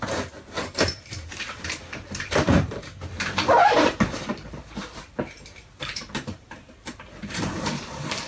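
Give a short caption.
A large cardboard box being handled and opened with a utility knife: scattered knocks, scrapes and rustles of cardboard and packing tape.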